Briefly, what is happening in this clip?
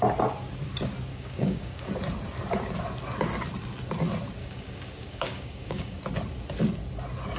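Wooden spatula stirring and turning fried rice in a nonstick frying pan, with irregular soft scrapes and taps against the pan.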